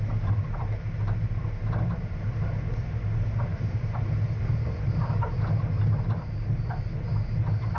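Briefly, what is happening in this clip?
Car driving along a gravel dirt road: a steady low engine and road rumble with frequent small knocks and rattles from the rough surface.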